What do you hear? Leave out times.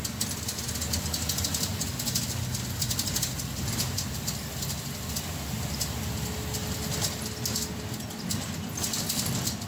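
Scania N94UB single-decker bus heard from inside the passenger saloon while on the move.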